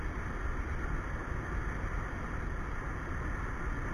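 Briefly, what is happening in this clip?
Motorcycle riding at a steady pace: the engine running under a steady rush of wind noise on a bike-mounted action camera's microphone.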